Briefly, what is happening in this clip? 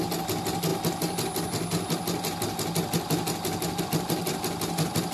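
CNY portable computerized embroidery machine stitching, its needle going up and down in a fast, even clatter over a steady motor hum. It is a test run with the covers off, during a repair for untidy stitching.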